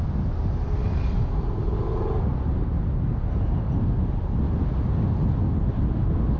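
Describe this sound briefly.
Steady low rumble of a car driving: tyre, road and wind noise.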